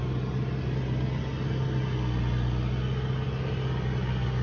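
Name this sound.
truck engine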